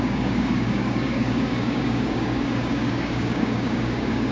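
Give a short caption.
Detroit Diesel DD15 inline-six diesel engine running steadily on a test stand, a used engine that the seller says runs excellent.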